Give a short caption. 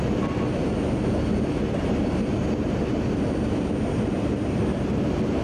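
Adult pull-up diaper production line running at full speed: a steady, dense mechanical drone with faint constant high-pitched whines on top.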